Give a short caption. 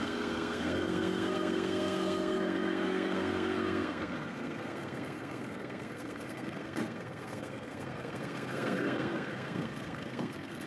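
Boat engine running steadily.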